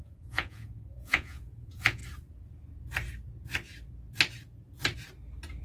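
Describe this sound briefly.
Kitchen knife chopping peeled potatoes on a plastic cutting board.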